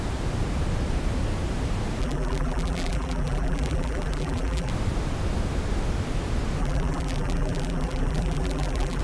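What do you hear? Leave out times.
Brown noise: a steady, even rushing hiss weighted toward the bass.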